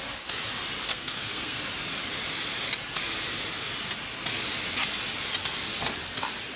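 DupliColor aerosol can spraying acrylic lacquer clear coat onto a painted alloy wheel, a steady hiss that fades out near the end.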